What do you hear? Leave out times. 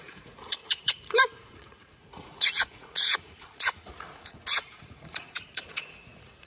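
A horse cantering on a lunge line over indoor arena sand, heard as a string of short, sharp noises at uneven intervals, some clipped and some a little longer.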